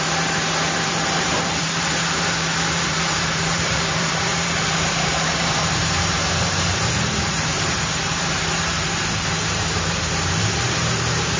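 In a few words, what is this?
band saw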